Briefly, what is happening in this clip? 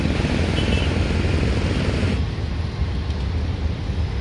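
Airbus A330 airliner's jet engines running at takeoff thrust, a loud steady noise as it rolls and climbs away.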